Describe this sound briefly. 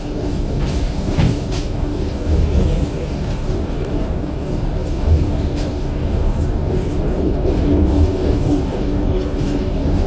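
Tram running on its rails, heard from inside the passenger cabin: a steady low rumble with scattered clicks and knocks from the wheels on the track.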